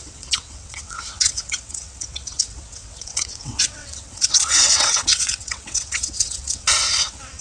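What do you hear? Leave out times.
Shells of cooked eggs being cracked and peeled by hand: scattered small crackles and clicks.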